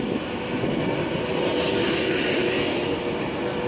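Class 390 Pendolino electric train running past along the platform: a rumble of wheels on the rails with a steady hum over it, growing slightly louder, and a swell of hiss about two seconds in.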